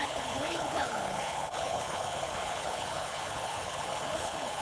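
Handheld hair dryer running steadily, blowing hot air onto wax crayons to melt them.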